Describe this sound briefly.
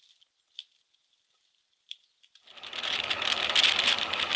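Road bike in motion, heard through its handlebar-mounted camera: a continuous clicking rattle from the bike and the camera mount on the road.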